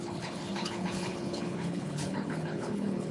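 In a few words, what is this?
hand tool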